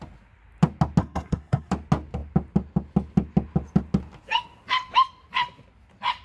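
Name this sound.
dog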